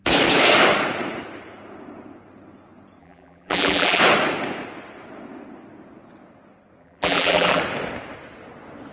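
AR-15 rifle with a binary trigger firing three loud reports about three and a half seconds apart, each trailing off in a long echo over a couple of seconds.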